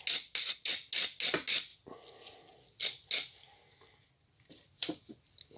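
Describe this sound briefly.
A brush scrubbing the rusty metal shaft of a small screwdriver.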